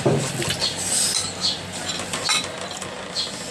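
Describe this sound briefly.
Metal cutlery clinking against a dinner plate.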